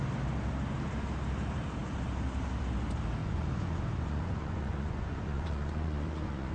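Aston Martin Virage's 5.9-litre V12 idling steadily, heard close behind the car at its dual exhaust tips.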